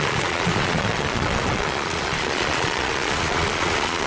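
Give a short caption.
Steady wind buffeting the microphone over a continuous wash of small surf on the beach.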